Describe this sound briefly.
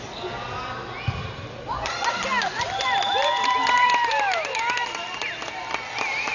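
Volleyball play on a hardwood gym floor: many short sneaker squeaks, the slaps of the ball being hit, and voices echoing in the hall.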